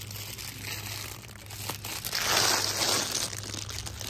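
Cellophane bags of plastic Easter basket grass crinkling as they are handled and pulled from a wire shelf bin, loudest about two and a half seconds in.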